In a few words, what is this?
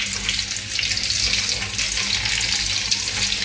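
frying oil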